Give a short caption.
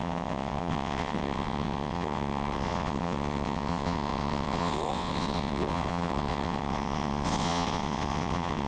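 Go-kart engines running steadily as karts pull out of the pit lane and drive round an indoor track, with a few short knocks on top.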